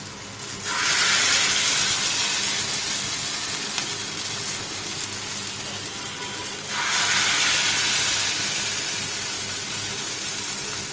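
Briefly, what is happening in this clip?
Mashed-eggplant and rice-flour fritters frying in hot oil in a wok.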